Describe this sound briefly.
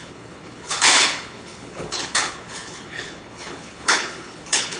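Scattered knocks, bumps and scuffs from performers' bodies and hands against a wall, irregularly spaced.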